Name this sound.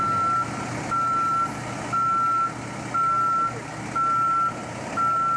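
backup alarm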